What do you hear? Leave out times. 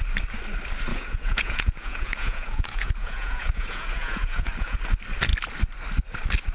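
Close, continuous splashing and sloshing of muddy water as a person crawls through a shallow water pit. Many sharp splats and clicks come from water hitting the waterproof GoPro housing.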